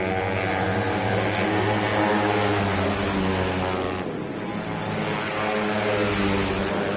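Several racing 115cc automatic scooter engines running at high revs as the bikes pass, their pitch wavering up and down. The sound changes abruptly about halfway through.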